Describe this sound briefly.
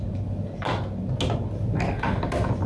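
Ink pad being dabbed onto a rubber stamp.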